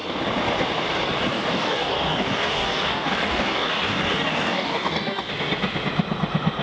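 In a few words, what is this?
steam train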